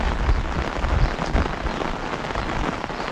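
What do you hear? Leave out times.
Steady rain falling.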